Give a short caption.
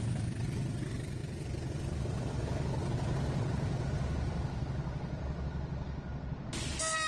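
A train of railhead-treatment tank wagons rumbling past behind Class 20 diesel locomotives.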